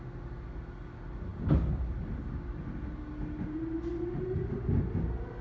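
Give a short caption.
Seoul Line 5 subway train heard from inside the car as it pulls out of a station.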